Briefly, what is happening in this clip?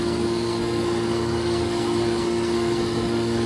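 Electric motors driving the hydraulic pumps of a scrap-metal baler, running steadily: a constant machine hum with several fixed tones that never change in pitch.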